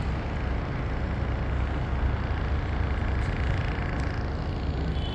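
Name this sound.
city ambience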